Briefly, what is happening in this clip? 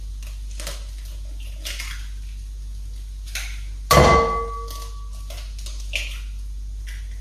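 Eggs knocked against the rim of a glass mixing bowl to crack them.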